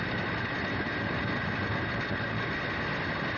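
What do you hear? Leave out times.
Small kart engine running hard at a steady, high pitch under racing load, heard onboard with the rush of wind and track noise, unbroken throughout.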